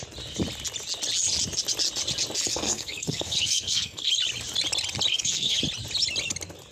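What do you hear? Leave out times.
A flock of budgerigars chattering and warbling nonstop, a dense mass of overlapping chirps that dips briefly a few times.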